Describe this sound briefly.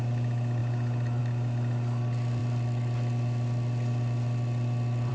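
Steady low electrical hum, even throughout.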